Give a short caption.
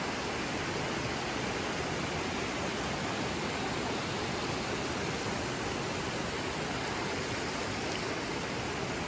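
Shallow stream water rushing and splashing over small mossy cascades: a steady, even rush of water.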